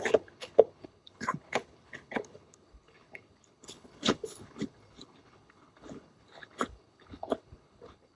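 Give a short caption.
A liliger (lion–liger hybrid) chewing food taken from a hand, an irregular series of bites and crunches.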